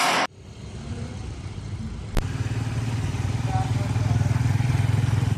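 A brief whoosh at the very start, then a motorcycle engine running and growing steadily louder as it approaches, with a single sharp click about two seconds in.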